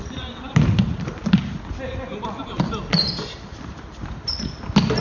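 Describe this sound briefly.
Basketball bouncing on a hardwood gym floor during a game, a string of sharp irregular thuds, with short high squeaks of sneakers on the floor.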